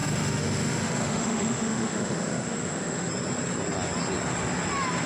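Steady, high-pitched insect drone over a low, steady rumble, with a few faint short chirps about four and a half seconds in.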